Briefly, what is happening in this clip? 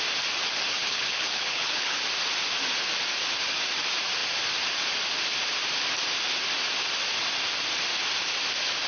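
Steady rain falling on wet tiled paving: an even, unbroken hiss.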